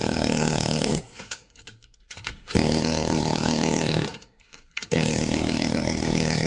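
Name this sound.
air hammer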